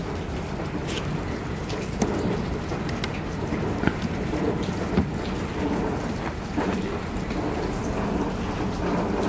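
A steady, rain-like hiss with scattered sharp ticks, broken by a brief dropout right at the start; a few louder clicks come near the end.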